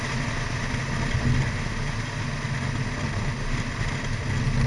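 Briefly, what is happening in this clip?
Mini Cooper R55 Clubman driving hard up a winding road: steady engine and road noise.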